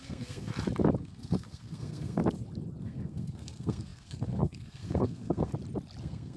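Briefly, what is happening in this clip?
Small waves lapping and splashing against a stony lakeshore in irregular slaps, with wind rumbling on the microphone.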